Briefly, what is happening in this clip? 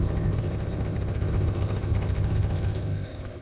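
Small boat's outboard motor running.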